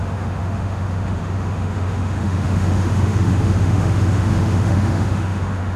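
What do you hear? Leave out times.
2012 Ford F-250 Super Duty pickup's engine idling steadily, a low even hum.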